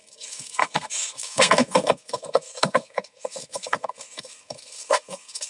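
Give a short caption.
An 8.5-inch scooter tyre being worked off its wheel rim by gloved hands: irregular clicks, snaps and scrapes of rubber and plastic against the rim.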